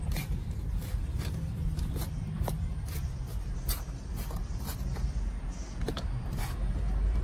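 A hand trowel digging and scraping into a heap of loose soil, a crunching stroke about twice a second, over a steady low rumble.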